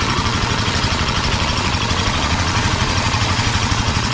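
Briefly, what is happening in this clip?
Stationary engine driving a water pump, running steadily with a rapid, even knock, while a strong stream of water gushes from the pump's outlet pipe into a concrete tank.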